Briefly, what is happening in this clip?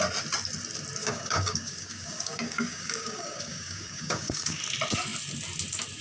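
Egg-coated shami kebabs shallow-frying in hot oil with a steady sizzle, broken by scattered sharp clicks and clacks of a slotted spoon as they are lifted out onto a plate.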